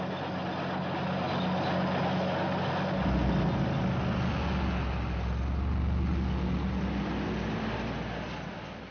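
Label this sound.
military vehicle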